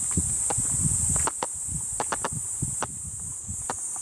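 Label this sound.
insects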